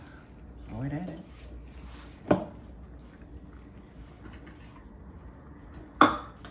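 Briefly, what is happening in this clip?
Kitchen utensils and dishes clinking and knocking now and then against a pan.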